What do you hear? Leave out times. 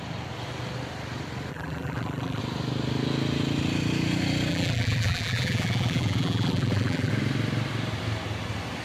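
Road vehicles passing one after another.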